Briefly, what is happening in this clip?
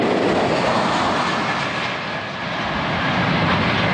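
KC-135 Stratotanker's four turbofan engines running as the tanker comes in to land.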